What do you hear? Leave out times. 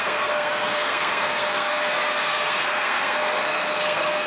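Airliner jet engines running.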